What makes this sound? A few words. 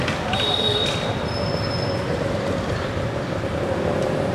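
ambience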